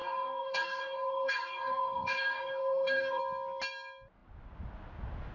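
Railway level-crossing warning bell ringing in even strokes, a little faster than one a second. It cuts off suddenly about four seconds in, giving way to wind noise and a low rumble.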